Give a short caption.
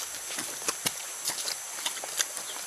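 Hikers' footsteps on a steep forest trail, irregular crunches, snaps and scuffs in dry leaf litter and twigs, over a steady high-pitched hiss.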